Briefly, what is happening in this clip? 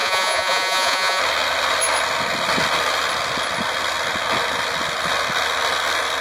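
Massey Ferguson MF 1078 tractor, fitted with a new engine, running steadily under load as it pulls a disc harrow through the soil.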